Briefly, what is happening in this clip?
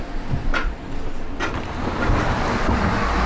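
Steady outdoor background noise.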